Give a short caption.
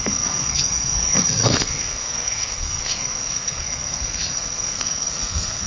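Insects chirring in one steady, unbroken high-pitched tone.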